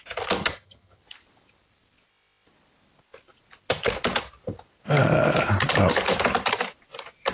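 Computer keyboard typing in quick bursts of keystrokes, with a pause of about three seconds early on before the typing picks up again.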